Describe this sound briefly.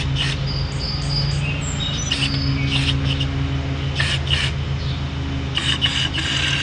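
Compressed air from a blow gun hissing into the open bottom of a lawnmower carburetor in a series of short blasts.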